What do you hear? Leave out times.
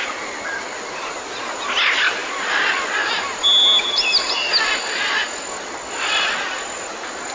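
Several small birds chirping and whistling.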